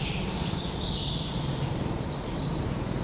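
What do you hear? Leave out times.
Go-kart running at speed on an indoor track, heard from on board as a loud, steady running noise.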